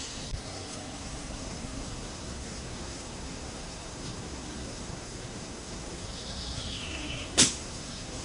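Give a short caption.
Trail camera audio.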